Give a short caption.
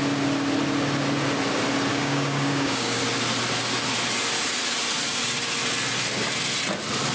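Semi truck engine running with a steady low hum, and shelled corn pouring out of the hopper trailer's gates through the dump pit grate.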